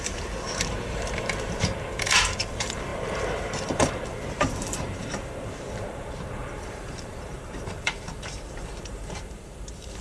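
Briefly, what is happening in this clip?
Sharp plastic clicks and knocks as a BMW E36's fuel level sender assembly is pried from its clips with a screwdriver and worked out of the fuel tank opening.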